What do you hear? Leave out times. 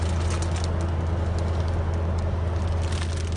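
Mercedes-AMG S63's twin-turbo V8 idling with a steady low drone.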